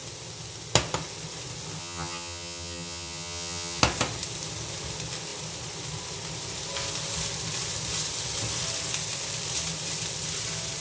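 Rice and vegetables sizzling steadily in a frying pan over high heat, with two sharp knocks about one second and three and a half seconds in. The sizzle grows louder about six and a half seconds in.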